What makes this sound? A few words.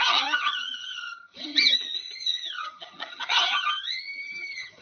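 dog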